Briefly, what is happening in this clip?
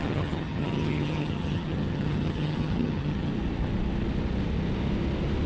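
Go-kart engine running hard, heard from a camera on the kart, its pitch rising and falling as it slows for corners and accelerates out.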